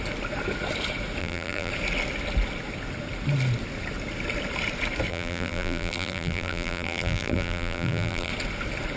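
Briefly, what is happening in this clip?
Kayak being paddled through calm water: quiet paddle strokes and water lapping at the hull.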